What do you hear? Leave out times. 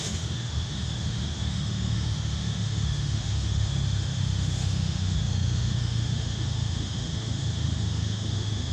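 Steady outdoor ambience: a continuous low rumble under a steady high-pitched hiss, with a few faint clicks or rustles.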